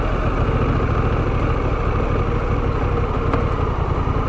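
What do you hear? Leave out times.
Honda Rebel 1100's parallel-twin engine running steadily.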